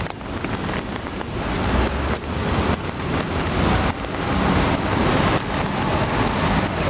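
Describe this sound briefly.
Steady rain falling on the water of an outdoor swimming pool and its wet deck: a dense hiss of countless small splashes.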